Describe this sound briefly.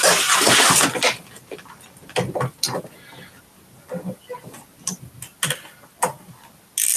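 Irregular light clicks and ticks of hands and a tool working on the ebike's handlebar and stem.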